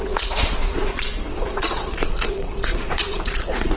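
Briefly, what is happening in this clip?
A person eating close to the microphone: chewing.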